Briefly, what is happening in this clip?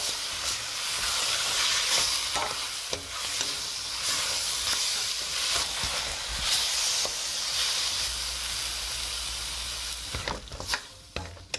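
Zucchini, onion and chillies sizzling loudly in an oiled wok as a wooden spatula stirs and tosses them.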